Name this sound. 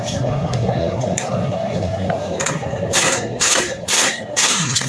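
impact wrench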